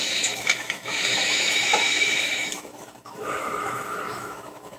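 Long hissing draw through a Horizon Arctic dual-coil sub-ohm vape tank, in two pulls over about three seconds, with a few faint pops. Then a softer breathy exhale of vapour.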